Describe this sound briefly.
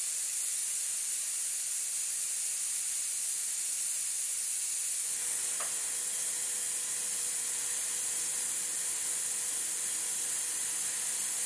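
Automatic lathe turning brass: a steady high hiss of the machine at work.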